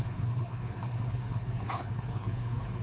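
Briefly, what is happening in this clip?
A steady low mechanical hum runs throughout.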